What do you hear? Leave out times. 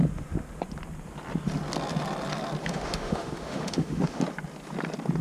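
Sur Ron X electric dirt bike rolling over a rocky trail: tyres crunching over loose stones and the bike rattling and knocking over the rocks.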